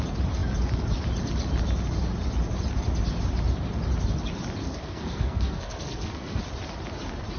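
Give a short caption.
Rain pattering steadily on an umbrella, a dense run of fine ticks over a low rumble, with a few faint bird chirps.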